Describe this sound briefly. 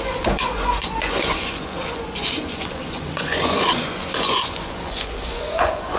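Knife cutting through a stack of thin baklava phyllo sheets while running along the rim of a round aluminium baking tray: irregular short rasping strokes and light clicks.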